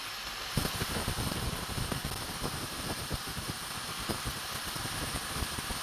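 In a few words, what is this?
power drill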